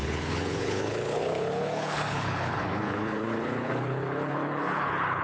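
Subaru WRX STi's turbocharged boxer four through an SPT cat-back exhaust, accelerating. The engine pitch climbs for about two seconds, breaks at a gear change, then climbs again.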